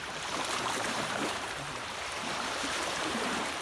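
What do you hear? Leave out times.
Small sea waves breaking and washing over a shallow sandy shore.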